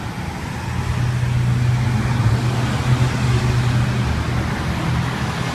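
A road vehicle going by: a low engine hum that swells about a second in and slowly eases off.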